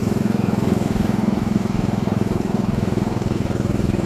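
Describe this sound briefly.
Ride-on lawn mower tractor's small petrol engine, just started.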